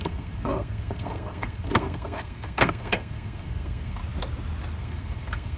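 Scattered light clicks and taps of hands working a wiring-harness terminal at a vehicle battery, a handful spread over several seconds, over a steady low hum.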